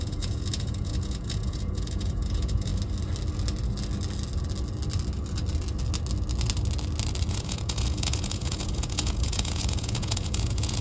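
Candle wicks crackling and sputtering: a steady run of fine, faint clicks over a low room hum. The practitioner takes a candle's sparking as a sign of danger in the ritual work.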